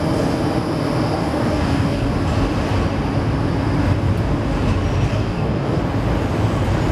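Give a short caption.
Bombardier low-floor trams pulling away through an underground station, their electric traction motors whining and climbing in pitch over steady wheel and running noise.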